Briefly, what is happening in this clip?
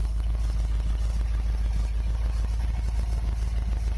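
1977 Chevrolet K10 pickup's engine running as the truck is driven, heard from inside the cab.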